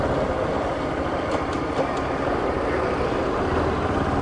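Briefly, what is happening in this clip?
Bajaj Pulsar RS200's single-cylinder engine running at low revs as the motorcycle rolls slowly.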